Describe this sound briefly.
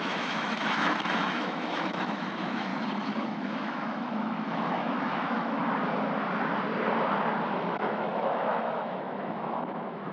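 Cessna Citation XLS business jet's twin turbofan engines passing close by.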